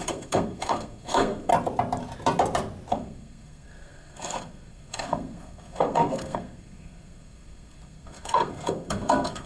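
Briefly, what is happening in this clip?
A new sheet-metal lower A-post repair panel is handled and offered up against the rusted original on a VW Bus. The sound is metal and gloved hand scraping, rubbing and clicking, in four irregular bouts with short pauses between them.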